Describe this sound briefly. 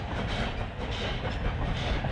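Nevada Northern Railway steam locomotive No. 81 working under load as it pulls two cars past: a rhythmic exhaust chuff from the stack with wheels clicking over the rail joints. It grows gradually louder as the train approaches.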